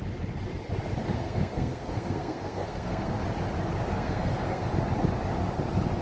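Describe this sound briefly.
Wind buffeting the microphone on an open ship's deck, a steady low rush with no distinct events.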